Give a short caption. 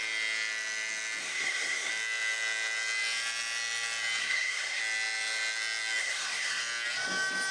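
Jointer (surface planer) running with a steady whine while a wooden board is fed across its cutterhead.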